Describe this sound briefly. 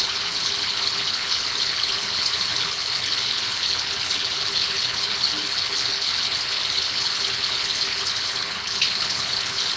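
Steady high background hiss with a faint hum, with a few faint wet clicks from face-mask powder being mixed with water into a paste in the hands.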